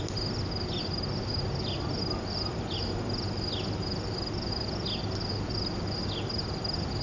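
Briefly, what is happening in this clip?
Crickets chirping in a steady, fast-pulsing high trill.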